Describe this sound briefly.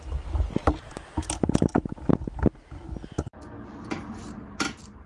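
Quick clattering and clicking of metal recoil-starter parts and hand tools being handled.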